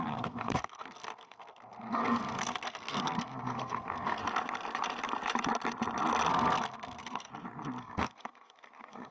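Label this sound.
underwater camera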